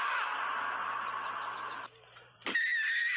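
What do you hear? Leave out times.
Screaming in two long, shrill stretches.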